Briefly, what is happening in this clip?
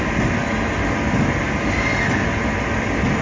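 Doosan Puma ST32G CNC turning centre machining under flood coolant: a steady mix of coolant spray and cutting noise.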